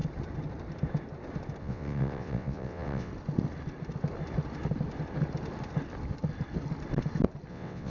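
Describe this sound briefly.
Ride noise from a bicycle-mounted camera rolling over rough, cracked asphalt: a steady rumble with rapid, irregular knocking and rattling from road vibration, mixed with wind.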